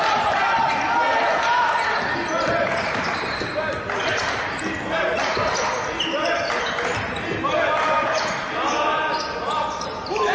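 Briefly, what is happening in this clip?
Live sound of a basketball game on a hardwood court: a ball bouncing, with players and the bench calling out.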